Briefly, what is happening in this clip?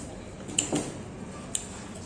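Scattered soft clicks and squishes of close-miked eating: fruit being chewed.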